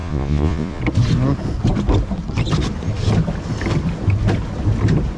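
Pedal boat under way: its paddle wheel churns the water, with irregular splashes and knocks. Wind buffets the microphone, and faint voices can be heard.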